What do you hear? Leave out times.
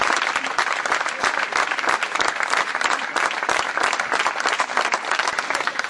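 A crowd applauding outdoors, a dense steady patter of many hands clapping.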